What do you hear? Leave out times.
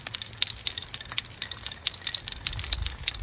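Small inertial hammer wheels rolling over asphalt, their hammers knocking in a dense, irregular run of small clicks.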